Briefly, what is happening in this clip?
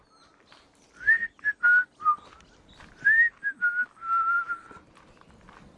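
A person whistling a tune: short phrases of clear, pure notes, each sliding up into its pitch, with brief pauses between phrases.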